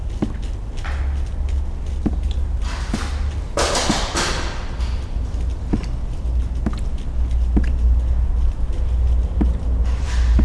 Brussels, Belgium - Walking on broken glass while water drips through cracked ceilings
This abandoned factory is full of broken glass which pops when you walk on it, and cracks in the ceiling through which rain leaks in noisy droplets. This is the sound of pops and drops. Recorded with EDIROL R-09.
België - Belgique - Belgien, European Union, 21 June 2013, 12:31